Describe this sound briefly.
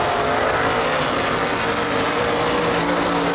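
Street stock race cars running laps on a dirt oval, several engines at once. Their loud, steady drone rises and falls in pitch as the cars pass.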